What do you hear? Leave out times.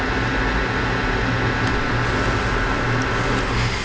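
Small ceramic space heater's fan running faintly on after the heating element has cut out: a steady whir with a thin whine.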